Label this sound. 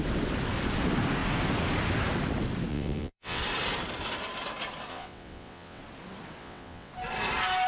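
wind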